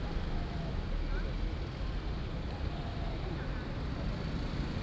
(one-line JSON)
{"title": "Luchuan E. St., Central Dist., Taichung City - Sitting in the square", "date": "2016-09-06 17:37:00", "description": "Sitting in the square, Traffic Sound", "latitude": "24.14", "longitude": "120.68", "altitude": "95", "timezone": "Asia/Taipei"}